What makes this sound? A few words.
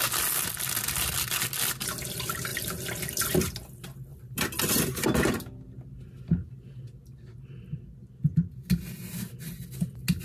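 knife chopping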